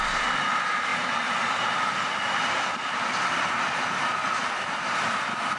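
Intermodal freight train of pocket wagons carrying lorry trailers rolling past, a steady run of wheels on rail with a faint, even high whine.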